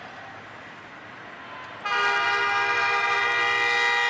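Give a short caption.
Karachi Express diesel locomotive sounding its horn in two blasts.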